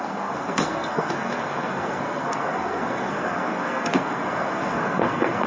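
A handful of sharp, separate clicks from a one-handed yellow bar clamp being worked against a steady outdoor hiss. A voice hums briefly near the end.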